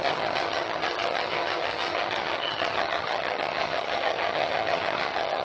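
SB7 spirit box sweeping through radio stations: a loud, steady rush of static chopped into rapid even pulses.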